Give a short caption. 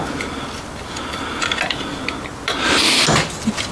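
Light clicks and taps of small metal and plastic parts being handled at a bench vise.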